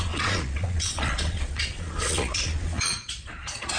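Metal spoons and chopsticks clinking and scraping against ceramic bowls during a meal: a string of short, irregular clicks, with a low rumble under the first second.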